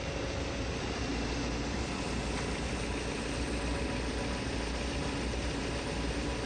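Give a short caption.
Mazda 2.5-litre DOHC 16-valve inline-four engine idling steadily.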